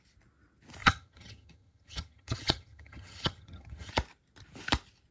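Digimon trading cards being flicked through one at a time, each card slid off the stack with a short snap. About eight snaps, one roughly every three-quarters of a second.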